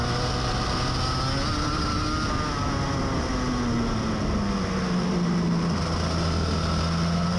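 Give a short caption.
Rotax Max Evo 125cc two-stroke kart engine heard onboard, running hard through a lap.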